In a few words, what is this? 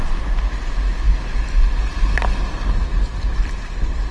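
whitewater rapids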